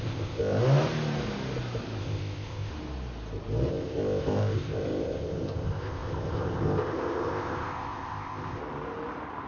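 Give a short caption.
Subaru WRX STI (VAB) with its turbocharged EJ20 flat-four engine pulling away, its revs rising and falling several times as it accelerates.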